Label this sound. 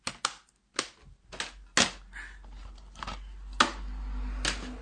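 DVD case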